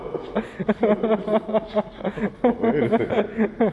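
People talking: speech only, with no other clear sound.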